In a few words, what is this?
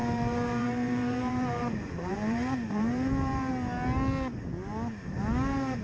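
snowmobile engine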